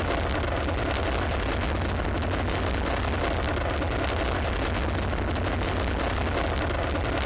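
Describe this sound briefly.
The rumbling roar of a rocket explosion, boosted until it clips and distorts, running on as one unbroken, steady low rumble.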